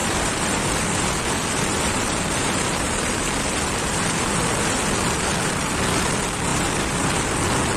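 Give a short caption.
Steady wind rush on the microphone of a sport motorcycle cruising at about 90 km/h, mixed with road and traffic noise, with no clear engine note standing out.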